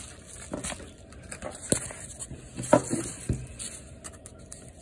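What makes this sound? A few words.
bubble mailer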